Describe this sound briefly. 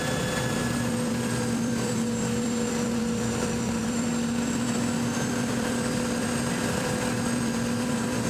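Boeing 717 jet engines, Rolls-Royce BR715 turbofans, heard from inside the passenger cabin during the descent to landing.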